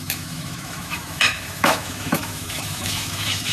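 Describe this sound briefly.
Perforated metal spoon stirring vegetables and tomato sauce in a hot metal kadai.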